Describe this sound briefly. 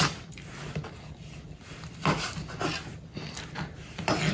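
Chef's knife slicing raw heart into thin strips on a wooden cutting board.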